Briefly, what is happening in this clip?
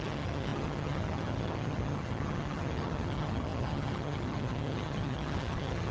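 Sea surf washing against the shore in a steady rush.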